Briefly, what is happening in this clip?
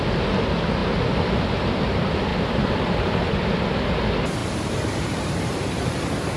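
River water rushing over rock ledges in rapids and a small waterfall: a steady, even rush of whitewater.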